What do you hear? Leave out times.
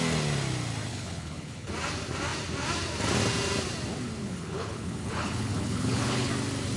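Several motorcycle engines revving, their pitch climbing and falling again and again.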